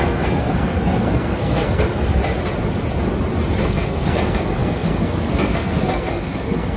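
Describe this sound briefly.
Yellow-striped Chūō-Sōbu Line local electric commuter train running along a sharply curved platform and pulling away, with a steady rumble.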